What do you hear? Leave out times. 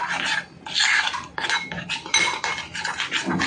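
Metal spoon stirring flour and spices into a thick batter in a glass bowl.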